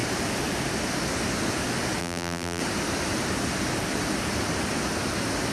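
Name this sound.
weir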